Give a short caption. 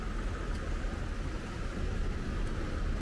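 Street traffic.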